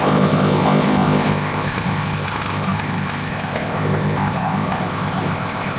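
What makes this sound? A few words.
backhoe loader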